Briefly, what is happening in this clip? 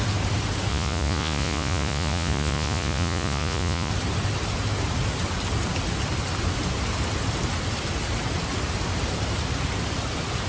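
Heavy downpour of rain hissing steadily.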